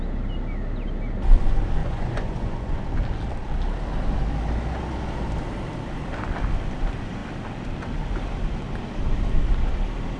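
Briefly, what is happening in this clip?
Wind rumbling on the microphone.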